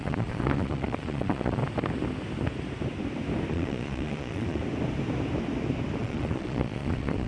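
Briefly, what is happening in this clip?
Ocean surf breaking and washing up a sandy beach, in a steady rushing wash, with wind buffeting the microphone.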